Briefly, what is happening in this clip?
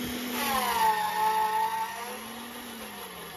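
AOCKE AX16RE magnetic drill press's electric motor drilling steel plate: it runs steadily.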